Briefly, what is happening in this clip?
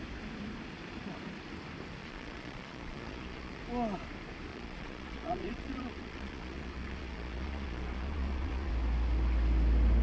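A small camera drone in flight.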